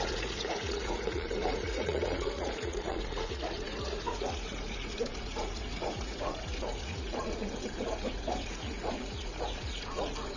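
Steady stream of water pouring from a hydroponic return pipe into a bucket of water, splashing continuously. The water is being circulated by a submersible pump.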